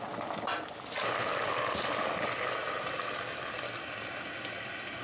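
Cut fennel pieces slid off a plate into a pot of boiling water: a few splashes and knocks in the first two seconds, then a steady bubbling hiss that slowly dies down.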